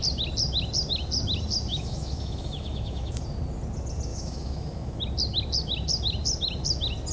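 A songbird singing runs of short, repeated down-slurred whistled notes, about three a second, once early and again from about five seconds in, over a faint steady outdoor rumble.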